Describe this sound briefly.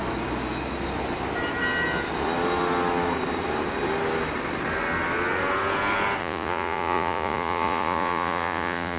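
Alstom Citadis trams and road traffic passing at a street crossing.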